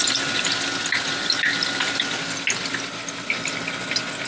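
Butter melting and sizzling in a nonstick wok: a faint, steady crackle with a few sharper pops.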